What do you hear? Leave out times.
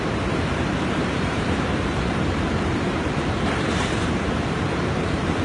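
Steady, continuous rushing of fast-flowing river floodwater.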